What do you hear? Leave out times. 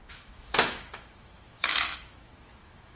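Small metal hardware pieces clinking as they are picked up and set down on the workbench.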